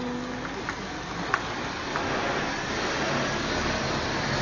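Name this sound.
traffic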